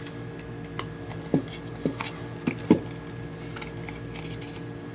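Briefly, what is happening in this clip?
Scattered light clicks and taps of a hard plastic DJI Phantom 2 quadcopter body and its retract landing gear being handled and turned over.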